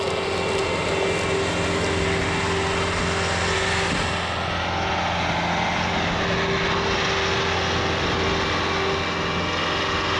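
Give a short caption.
Diesel engine of a Bobcat track loader running steadily under throttle as the machine drives across the ground.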